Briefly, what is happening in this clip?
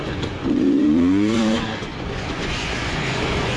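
Off-road dirt bike engine revving up and down over and over as the throttle is worked, with short drops in the revs between pulls.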